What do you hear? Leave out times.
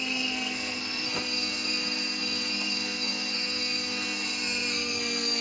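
Electric RC scale Hughes 500 helicopter with Raptor mechanics running: a steady high motor-and-gear whine over rotor noise.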